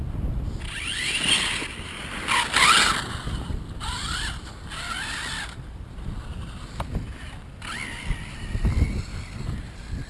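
Radio-controlled monster truck's motor whining in rising and falling sweeps as it speeds up and lets off, several times, over wind rumbling on the microphone.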